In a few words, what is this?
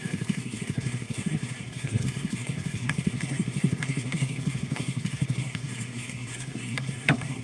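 engine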